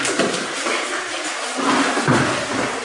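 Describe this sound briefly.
Rustling of clothing and paper as a man gathers his things at a desk.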